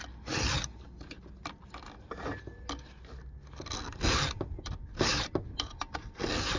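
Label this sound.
chainsaw file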